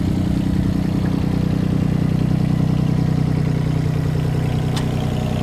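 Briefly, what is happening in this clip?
Yanmar SV15 mini excavator's three-cylinder diesel engine idling steadily, with a few faint clicks over it.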